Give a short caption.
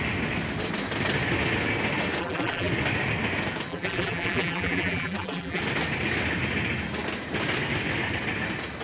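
Freight train rolling past close by.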